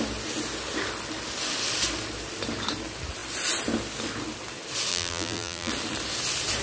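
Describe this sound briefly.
Cabbage, carrots and rice noodles sizzling in a wok as a spatula stir-fries them, with irregular scrapes and knocks of the spatula against the pan.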